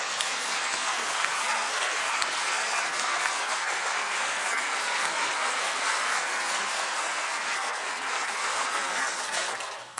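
Audience applauding, steady throughout and dying away near the end.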